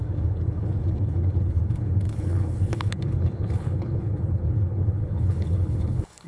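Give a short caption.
Road and engine rumble heard from inside a moving car.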